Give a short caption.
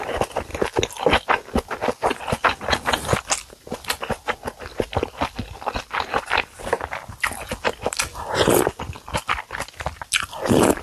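Close-miked eating sounds of budae-jjigae with ramen noodles and ham: chewing, with wet mouth clicks and a handful of louder moments.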